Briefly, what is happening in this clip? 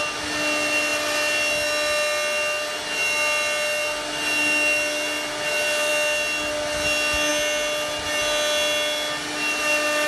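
CNC router spindle running with a steady whine while its bit carves grooves into a wooden door panel.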